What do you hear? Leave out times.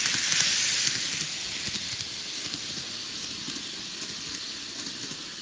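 N-gauge model train (TOMIX Kintetsu 80000 series Hinotori, six cars) running on model track.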